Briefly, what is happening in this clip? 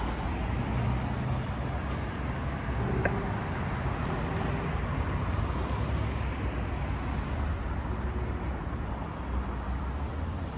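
Road traffic on a town street: steady engine and tyre noise.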